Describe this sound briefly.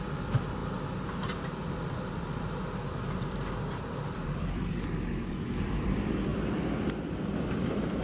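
JCB backhoe loader's diesel engine running steadily under load while it digs in mud.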